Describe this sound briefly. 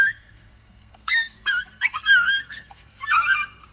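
Hunting dogs yipping and whining in short, high calls that bend in pitch, coming in bursts.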